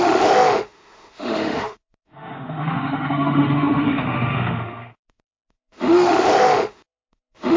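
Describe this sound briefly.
Bear roars.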